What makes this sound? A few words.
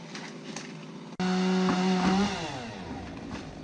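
chainsaw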